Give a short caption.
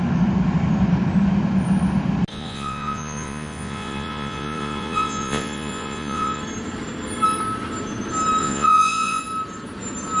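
A heavily loaded truck's diesel engine labours steadily.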